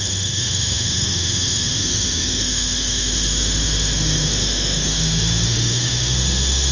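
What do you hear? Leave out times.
Insects droning steadily at a high pitch, with a faint low rumble beneath.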